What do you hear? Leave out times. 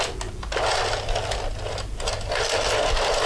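Plastic parts of an Addi knitting machine clicking and rattling as it is handled, a busy run of small clicks with short breaks.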